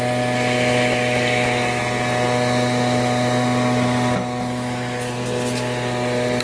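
Steady, loud buzzing hum from a running machine, dropping slightly in level about four seconds in. Under it, a few faint clicks as the siliconed water pump housing on an outboard lower unit is worked loose by hand.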